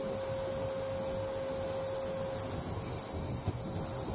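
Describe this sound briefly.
Bosch brake lathe running steadily, spinning a brake rotor while its tool bits cut across the rotor faces.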